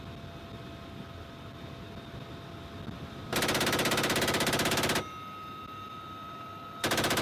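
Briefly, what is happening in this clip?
Door-mounted GAU-17/A six-barrel 7.62 mm minigun on a UH-1Y helicopter firing three bursts.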